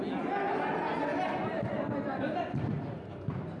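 A futsal ball being kicked during play, giving a few dull thuds in the second half, amid background voices of players and spectators in a roofed hall.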